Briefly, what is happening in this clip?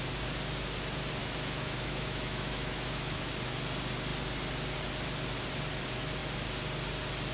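Steady hiss with a low electrical hum and nothing else: the noise floor of a transfer of silent home-movie film.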